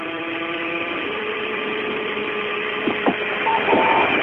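Steady electrical hum on a narrowband radio communications channel. The pitch steps up about a second in, a couple of clicks follow, and short higher beeps come near the end.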